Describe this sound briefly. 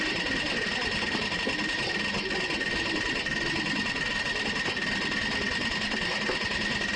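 Steady, even machine noise with a constant high whine, unchanging and with no breaks.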